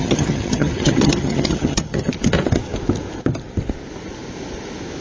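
A freshly landed bass flopping and thrashing: a rapid, irregular run of slaps and knocks that stops about four seconds in.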